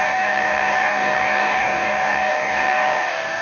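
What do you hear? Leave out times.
OUTIN Nano portable espresso machine's electric pump running with a steady hum as it extracts a shot of espresso.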